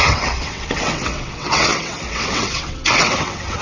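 A hoe and a shovel scraping and chopping through wet concrete mix, in repeated strokes about a second or so apart. About three seconds in, water from a bucket starts splashing onto the mix.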